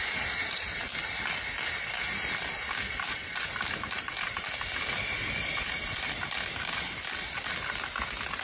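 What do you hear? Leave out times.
Paint spraying onto a wall: a steady spray hiss, with a run of short light clicks through most of it.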